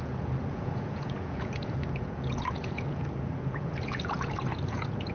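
Water trickling and dripping in a stainless steel bowl as gloved hands soak and wring out a cloth in warm rinse water, busier near the end, over a low steady hum.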